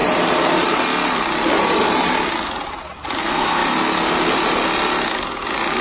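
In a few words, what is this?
sewing machine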